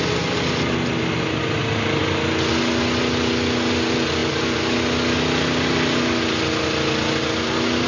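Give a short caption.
Chevy square-body mud truck's V8 on open headers revving hard.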